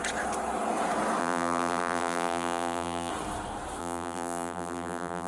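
Road noise from a vehicle passing on a highway: a steady rush of tyres and engine that swells to its loudest about two seconds in, then slowly fades.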